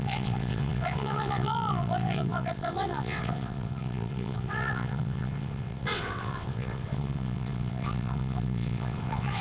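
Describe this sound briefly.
Busy street-market bustle: a steady low rumble of vehicle engines and traffic under people talking and calling out.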